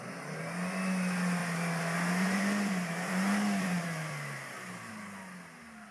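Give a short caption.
Suzuki Sierra Samurai's engine revving hard while the 4x4 climbs through deep mud on its rear wheels alone, its front axle broken.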